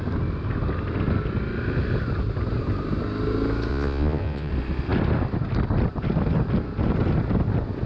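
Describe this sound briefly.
BMW R1150RT's flat-twin boxer engine running at low speed with a steady low rumble.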